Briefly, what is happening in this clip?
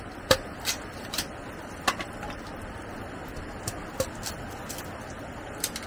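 A string of irregular sharp taps and knocks over a steady background.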